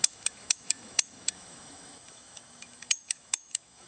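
A gun's trigger clicking on an empty chamber as it is dry-fired: six sharp clicks at about four a second, then a pause and four quicker clicks near the end. The clicks show that the gun is out of ammunition.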